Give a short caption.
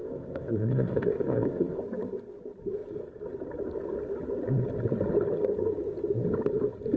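Scuba regulator breathing underwater, heard muffled through a camera's waterproof housing.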